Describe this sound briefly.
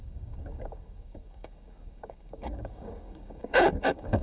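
Rustling, clicks and knocks of a suit and its gear rubbing close to the microphone, over a steady low hum.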